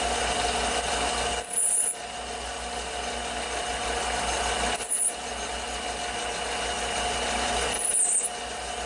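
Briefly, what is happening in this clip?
Metal lathe running with a steady motor whine while a drill bit in the tailstock chuck cuts into a spinning cast-iron workpiece with a grinding rasp.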